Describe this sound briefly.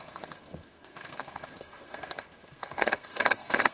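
Airsoft rifle fired on full auto in bursts: rapid, evenly spaced clicking shots.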